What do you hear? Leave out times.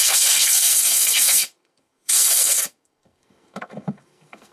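Two bursts of loud spraying hiss.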